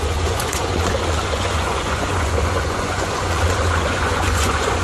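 Steady trickling rush of water flowing along the old canal bed, now a drainage ditch, with a low rumble underneath.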